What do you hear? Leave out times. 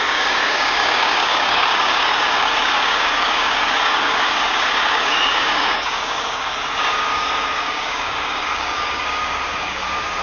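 50-ton rotator tow truck's engine and boom hydraulics working under load as it lifts and swings a suspended forklift.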